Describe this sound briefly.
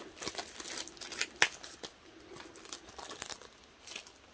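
Clear plastic packaging crinkling and tearing as it is pulled off a photobook by hand: irregular rustles and crackles.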